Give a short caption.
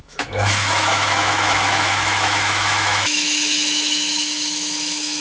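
Electric pump of a home water pumping station starting up and running steadily, filling its pressure tank for the first time after the accumulator membrane was replaced.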